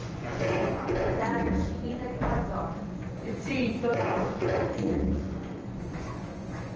Via S. Serafino da Montegranaro, Ascoli Piceno AP, Italia - Indiana Tones -CECI 3A
Soundscape Project, Indiana Tones, Rhythm by short clips from field recordings. Edirol R-09HR